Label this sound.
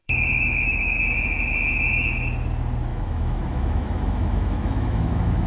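diesel train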